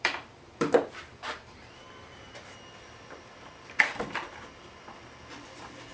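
Handling clatter: scattered clicks and knocks of a cordless driver and a weed eater's plastic engine shroud being handled on a wooden workbench, the loudest knock about three and a half seconds in.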